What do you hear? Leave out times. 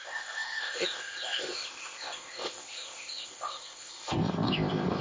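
Village yard ambience: chickens clucking and peeping in short, repeated falling chirps over a steady high insect drone.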